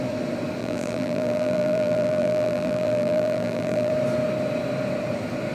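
Steady hum and hiss of building ventilation plant: air-handling units and fans running, with a constant mid-pitched whine over the rush of air.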